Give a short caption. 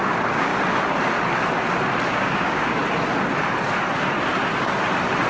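Audience applauding steadily in a large stone cathedral.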